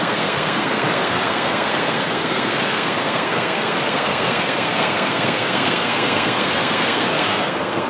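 Steady rush of water as the stream of Waipoʻo Falls pours over a rocky lip at the top of the falls.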